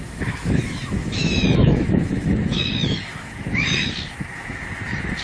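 Birds giving short, harsh cawing calls, about five at uneven intervals, over a steady low rumble.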